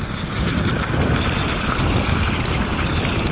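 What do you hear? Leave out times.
Wind buffeting an action camera's microphone over the crunch of mountain-bike tyres on a dry dirt trail, with the bike rattling.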